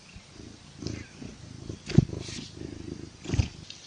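Domestic cat purring faintly close to the microphone. Two soft bumps, about two seconds in and near the end, come as it brushes against the camera.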